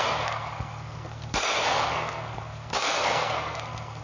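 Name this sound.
handgun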